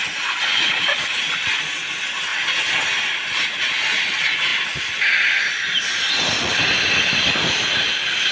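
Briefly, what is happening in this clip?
Compressed air from an air blow gun hissing steadily into the EGR valve's wiring connector, blowing out dust and sprayed cleaner to clear an EGR sensor circuit-low fault (P0405). The hiss shifts a little in tone as the nozzle is moved.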